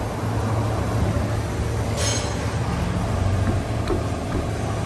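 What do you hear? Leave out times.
A vehicle engine running steadily at idle, a low even hum.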